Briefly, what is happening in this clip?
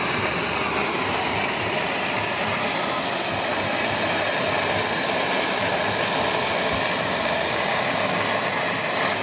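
Gas torch flame running with a steady roar and hiss as it heats molten metal in a graphite mold.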